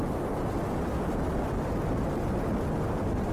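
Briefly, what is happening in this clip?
Honda VTR250 V-twin motorcycle riding steadily at road speed, heard from a phone on its handlebars: a continuous wind rush and engine noise with no breaks or gear changes.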